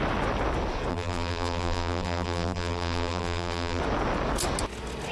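Wind rushing over the camera microphone on a bicycle moving at speed downhill, a steady loud rush that drops sharply to a quieter one about four and a half seconds in.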